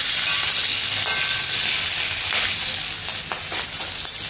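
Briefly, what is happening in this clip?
Green chillies and curry leaves frying in hot oil in a kadai.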